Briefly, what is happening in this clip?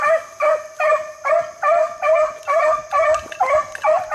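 A pair of beagles baying in full cry while running a rabbit's scent trail.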